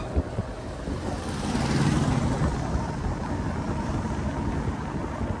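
Motorcycle riding along a road, heard from the pillion seat: engine running with road and wind noise on the microphone, swelling louder for a moment about two seconds in.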